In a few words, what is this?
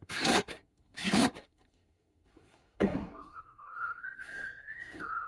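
whistling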